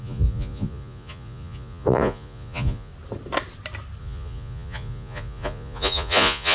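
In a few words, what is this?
power driver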